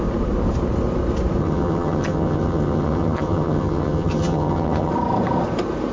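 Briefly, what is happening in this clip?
Steady low rumble of a car's engine and road noise heard from inside the cabin while creeping in slow traffic, with a few sharp clicks.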